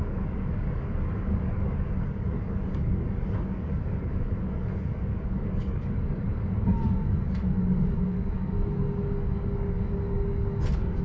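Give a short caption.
Stadler RABe 515 'Mutz' double-deck electric multiple unit running along the line, heard from the driver's cab: a steady rumble of wheels on rail with a faint whine from the traction equipment that comes and goes, and a few light clicks.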